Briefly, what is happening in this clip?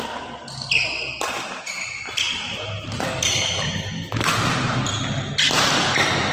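Badminton rally.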